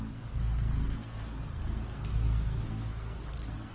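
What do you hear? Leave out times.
Steady rain falling, a dense hiss with scattered drop ticks.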